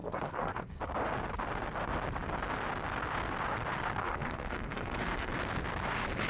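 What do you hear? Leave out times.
Wind buffeting the microphone of a camera on a moving mountain bike, over a crackle of tyres rolling on a gravel track and the bike rattling.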